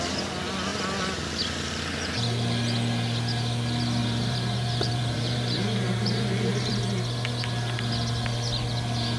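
A steady low mechanical hum that sets in abruptly about two and a half seconds in and holds one unchanging pitch, with a few sharp clicks near the end.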